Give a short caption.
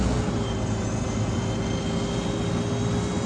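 Optare Solo SR bus heard from inside the saloon, its diesel engine pulling hard with a loud vacuum-cleaner-like whine (the 'hoover' sound) over the deep engine drone.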